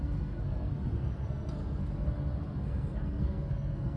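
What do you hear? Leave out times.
Steady low rumble of an Alicante Tram in motion, heard from on board.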